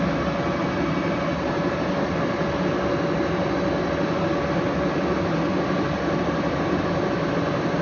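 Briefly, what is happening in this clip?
76-inch Bullard vertical turret lathe running with its table spinning: a steady mechanical hum from the drive and gearing.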